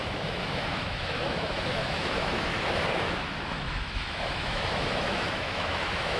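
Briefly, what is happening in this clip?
Small waves washing onto a sandy beach, a steady surf hiss that swells a little now and then, with wind rumbling on the microphone.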